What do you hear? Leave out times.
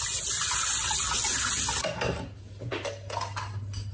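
Kitchen tap running into a sink while raw pork is rinsed clean after a salt-water soak.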